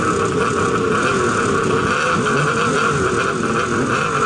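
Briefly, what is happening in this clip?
Kawasaki 500SS Mach III's air-cooled two-stroke triple running on straight pipes.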